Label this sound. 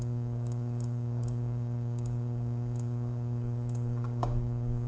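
computer mouse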